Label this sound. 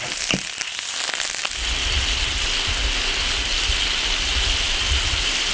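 wok sizzling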